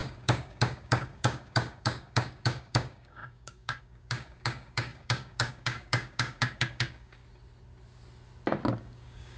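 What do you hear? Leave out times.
Hammer tapping a square-drive socket down onto a tight square-headed field-coil bolt in a tractor starter's metal housing, seating it solidly so that it bites the bolt head.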